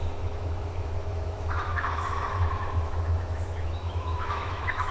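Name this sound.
wild turkey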